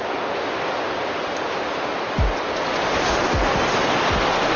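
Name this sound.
river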